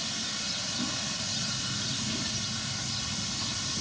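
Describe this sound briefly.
Claas Arion tractor's diesel engine running steadily under load as it pulls a Claas square baler along a straw windrow, a continuous engine drone with the baler working behind it.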